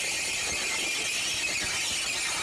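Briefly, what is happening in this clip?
Class 35 steam locomotive 35 1097-1 passing close by, with a loud, steady, high-pitched hiss and squeal and no exhaust beat.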